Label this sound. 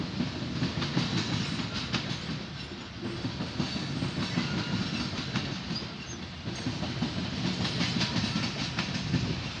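freight train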